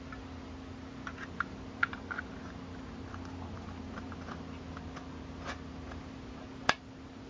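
Metal Zippo lighter insert being handled and slid back into its case: a scatter of small metallic clicks and taps, then one sharp click about six and a half seconds in as it seats.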